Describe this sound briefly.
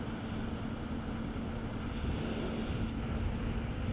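Jet ski engine running at a steady cruising speed, one constant drone, over the rush of water and wind.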